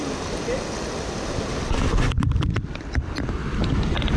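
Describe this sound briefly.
Water pouring over a concrete spillway weir, a steady rushing hiss.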